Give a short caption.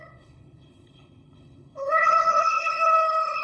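A cat yowling at another cat.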